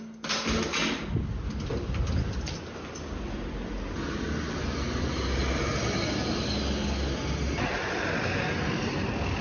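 A door being opened, a few sharp clicks and knocks, followed by steady outdoor street noise with a low rumble of traffic.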